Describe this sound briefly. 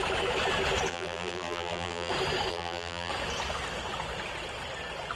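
A steady rushing noise like running water.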